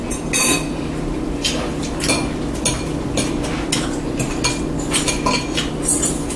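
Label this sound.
fork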